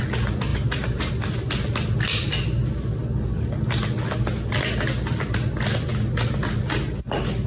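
A deck of tarot cards being shuffled by hand: a quick run of soft taps and slaps as the cards strike one another, about three a second, with one sharper click near the end.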